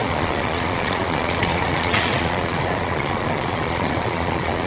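Steady rushing of a woodland stream, with short high bird chirps scattered through it.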